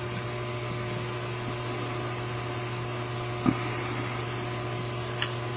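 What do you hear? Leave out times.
Steady low electrical or motor hum with a few light clicks.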